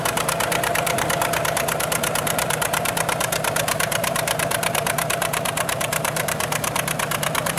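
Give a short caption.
John Deere D's two-cylinder engine running under load as it drags a weight-transfer sled, with a fast, even exhaust beat.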